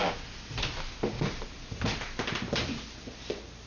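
A string of irregular light knocks and clicks, about eight in four seconds, the kind made by someone handling things and moving about in a small room.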